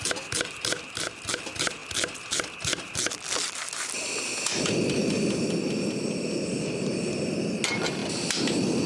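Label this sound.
frying pan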